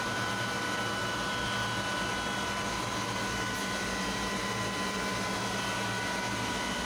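Cooling fans of a GPU mining rig and electric room fans running steadily: an even hiss of moving air with a steady high-pitched whine.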